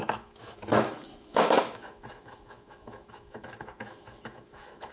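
Metal tool handling on a homemade threaded-rod press that pushes a pulley onto a power steering pump shaft: two sharp clanks about a second and one and a half seconds in, then faint ticking and scraping as the pulley is worked down.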